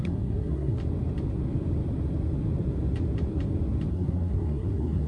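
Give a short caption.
Steady low rumble of cabin noise aboard a Boeing 767-300ER, even in level throughout, with a few faint clicks.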